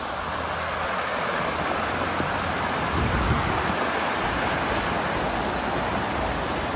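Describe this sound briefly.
Swollen, muddy river rushing over rocky rapids.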